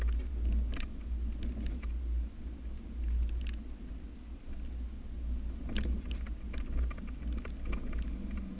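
Ford F-150 Raptor driving on a dirt road, heard from inside the cab: a steady low rumble of engine and tyres, with scattered clicks and rattles over the rough surface.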